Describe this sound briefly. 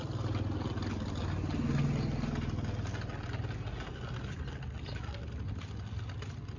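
Low, steady rumble of a motor vehicle's engine running in the street.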